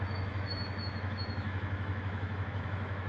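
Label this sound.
vehicle engines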